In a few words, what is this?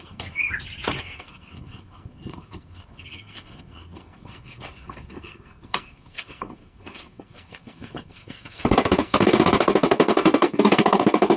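mallet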